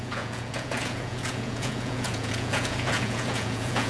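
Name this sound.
knocks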